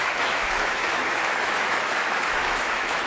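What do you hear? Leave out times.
Audience applauding.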